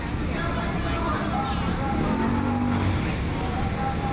Chongsheng St., Yilan City - Festival
Festival, Traffic Sound, At the roadside
Sony PCM D50+ Soundman OKM II